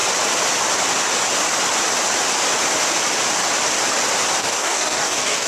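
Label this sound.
stream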